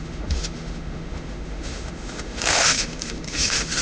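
Foil trading-card pack wrappers crinkling as the packs are handled and stacked. There is a loud crinkle a little past halfway and a sharp knock just before the end.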